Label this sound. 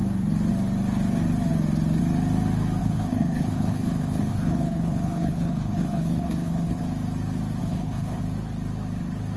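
small engine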